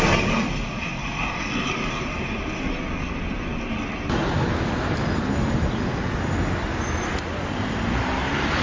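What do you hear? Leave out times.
Jet aircraft flying low past.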